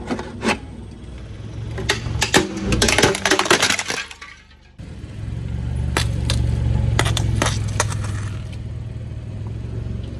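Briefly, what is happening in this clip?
Plastic toys being crushed under a car tyre.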